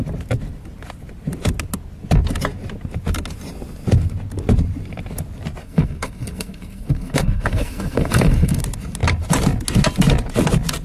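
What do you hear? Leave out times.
Irregular clicks, knocks and rattles of plastic and metal parts being handled around a car's cabin blower fan housing under the dashboard, busiest in two stretches with a short lull between them.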